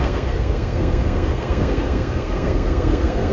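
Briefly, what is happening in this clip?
Interior of a Volvo B8RLEA articulated bus on the move: its rear-mounted diesel engine and road noise make a steady low rumble.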